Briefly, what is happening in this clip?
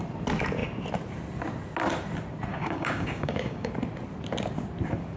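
Plastic Mr. Potato Head parts being pushed into the hollow potato bodies and handled on a tabletop: irregular sharp clicks and knocks, a handful of louder ones among smaller rattles.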